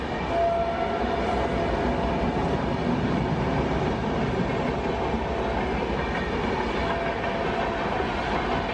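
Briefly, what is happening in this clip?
Long express passenger train running past at speed: a steady rumble and rattle of coach wheels on the rails.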